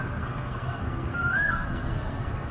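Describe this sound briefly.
A bird calling outdoors.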